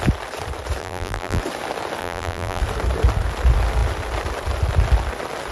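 Steady rain hiss, with scattered sharp clicks and low knocks close by.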